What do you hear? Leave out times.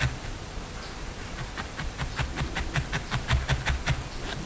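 Felting needle jabbing rapidly and steadily into a ball of wool over a foam pad: a quick, even run of soft pokes with dull thuds of the pad against the table.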